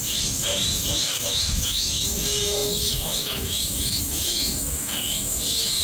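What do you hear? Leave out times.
Birds chirping over and over in short, quick high notes, over a steady high-pitched insect buzz.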